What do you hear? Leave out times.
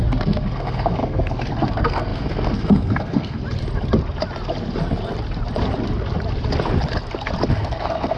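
Water splashing and lapping around a plastic sit-on-top kayak as it is paddled.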